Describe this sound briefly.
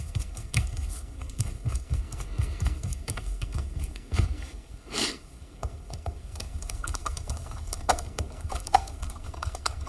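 Small screwdriver turning slotted screws into the brass cap of a mechanical box mod: a long run of small metal clicks and scrapes, a few sharper clicks among them, over a low handling rumble.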